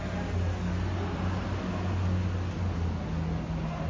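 Steady low rumble of idling vehicle engines, with a continuous drone and no sharp events.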